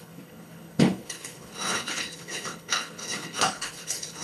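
A small hand file scraping back and forth on the edge of a slot in a thin plate: a sharp tap about a second in, then short strokes at about two to three a second. The slot is being filed wider to fit a linear rail.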